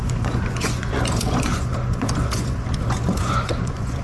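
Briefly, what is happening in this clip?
Screw and nut being hand-tightened through a plastic bowling-lane bumper with a screwdriver and wrench: scattered small clicks and creaks of tool, metal and plastic, over a steady low hum.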